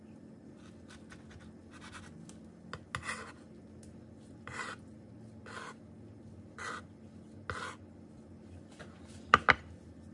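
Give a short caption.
A green garlic and egg pancake sizzles faintly in a frying pan. It gives way to a knife cutting the pancake on a wooden cutting board.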